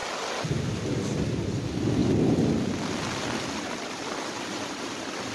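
Heavy rain pouring in a thunderstorm. About half a second in, a rolling peak of thunder rumbles in, swells and slowly dies away.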